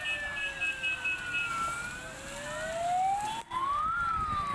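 Fire engine siren wailing in a slow cycle: its pitch falls, rises for about two seconds, then falls again. The sound cuts out for an instant about three and a half seconds in.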